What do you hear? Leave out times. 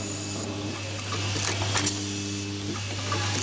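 Automatic pencil sharpener assembly machine running.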